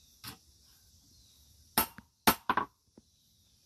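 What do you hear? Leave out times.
Blacksmith's hand hammer striking a sickle blade on a small iron anvil: about a dozen sharp, ringing metal-on-metal blows in uneven clusters.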